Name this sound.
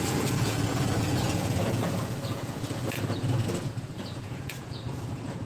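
motorcycle engine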